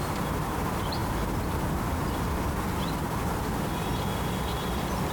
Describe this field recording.
In the backyard on an early spring morning. The cold lush wind and the sound of seagulls. soundmap international: social ambiences, topographic field recordings